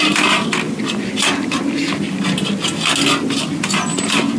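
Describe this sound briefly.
A Doberman licking an empty stainless steel food bowl clean.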